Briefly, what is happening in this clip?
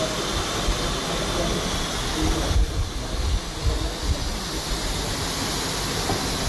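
Steady hissing and low rumbling of workshop background noise.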